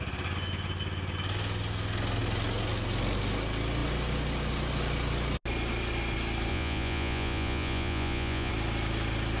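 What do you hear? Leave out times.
Small gasoline engine of a Woodland Mills HM122 portable bandsaw mill being pull-started: a series of short pulls on the recoil cord.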